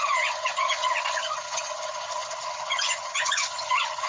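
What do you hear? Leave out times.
Kitchen utensils being handled: a spoon stirring and scraping in a pan of rice, with short squeaks and a few sharp metal clinks from small measuring cups and spoons.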